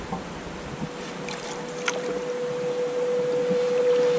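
Wooden paddle strokes moving a canoe through calm water, with a few light knocks. From about half a second in, a steady humming tone comes in and grows louder.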